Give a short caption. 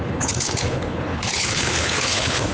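Film sheet and its paper backing rustling and crinkling under the hands in several short bursts.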